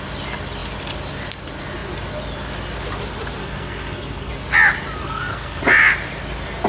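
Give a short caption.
House crows cawing, about six short harsh caws spread out with gaps between them. Brief whistled notes and a few sharp clicks come in between the caws.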